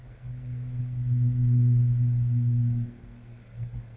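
A person humming one steady low note, "mmm", for about two and a half seconds, while drawing.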